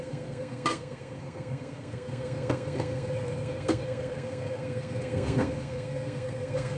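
Seasoned chicken pieces cooking in a nonstick wok over a steady hum, with about four sharp clicks spread through.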